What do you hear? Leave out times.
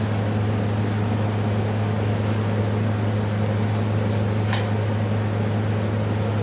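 Steady low machine hum, like a ventilation fan or air-conditioning unit, unchanging throughout. A few faint clicks and scrapes come from a knife cutting through crocodile meat and skin.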